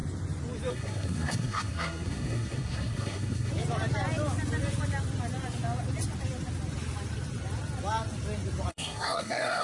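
Several people talking and chatting over a steady low rumble, with the sound cutting out for an instant near the end.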